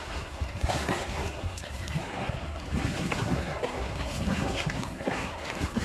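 Wind rumbling on the microphone over water sloshing against an inflatable kayak, with scattered small knocks.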